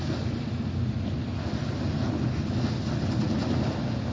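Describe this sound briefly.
Strong wind buffeting the microphone over choppy sea water washing against a concrete seawall.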